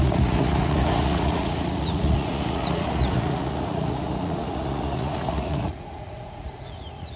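A motor engine rumbling and slowly fading over about six seconds, then cut off abruptly, leaving a quieter outdoor background with a thin, steady high tone.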